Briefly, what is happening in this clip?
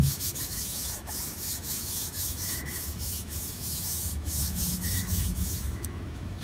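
Palms rubbing in quick back-and-forth strokes over the back of a sheet of paper laid face down on wet acrylic paint, pressing it down to pull a monoprint.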